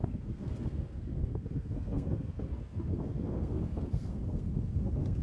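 Wind buffeting the camera microphone: a heavy, irregular low rumble with a few faint clicks.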